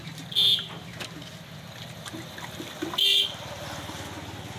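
Two short vehicle-horn toots, about two and a half seconds apart, over a steady low rumble of traffic.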